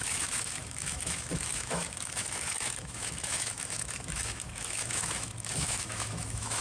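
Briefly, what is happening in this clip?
Thin clear plastic bag crinkling and rustling as hands open it and pull out the paper sheets inside.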